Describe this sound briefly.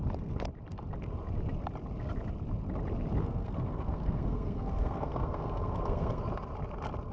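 Mountain bike being ridden, heard through an on-board camera microphone: steady wind and rolling rumble with scattered sharp knocks from the bike over the trail.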